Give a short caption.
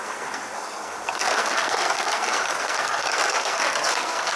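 Crisps being eaten from a packet.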